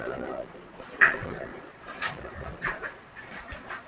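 Scattered short clicks and knocks, a few seconds apart, over faint room noise heard through a video-call connection, like objects being handled on a table.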